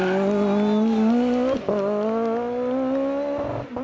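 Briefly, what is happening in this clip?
Peugeot 306 Maxi rally car engines revving hard and shifting through the gears as the cars pass, the pitch climbing and dropping again and again, in several passes from clip to clip.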